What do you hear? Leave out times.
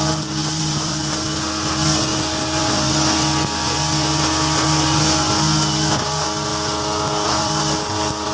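Mitsubishi TU43 two-stroke brush cutter running steadily at cutting speed, its nylon-line trimmer head whipping through grass with a constant high hiss.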